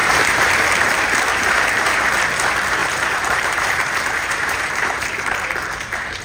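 Audience applauding after a speech, strongest at first, then thinning and dying away near the end.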